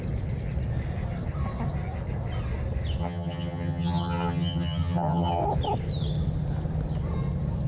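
Backyard poultry flock of chickens and ducks making soft, scattered calls and clucks while feeding, with a short louder run of calls about four and a half seconds in.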